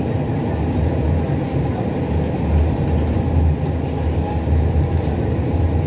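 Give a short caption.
Škoda 15T low-floor tram running along the street, heard from inside the passenger cabin: a steady rumble of wheels on rails and running gear, with a few short knocks.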